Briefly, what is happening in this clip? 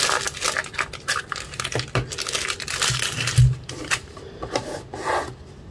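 Hands handling knife packaging.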